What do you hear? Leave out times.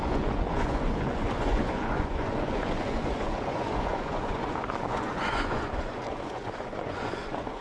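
Fat bike riding on a frozen trail: wind buffeting the helmet or bar microphone over the rumble of the tyres.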